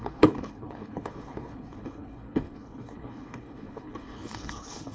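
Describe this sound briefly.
Foil-wrapped trading card packs being moved and stacked on a table: scattered light taps and crinkles.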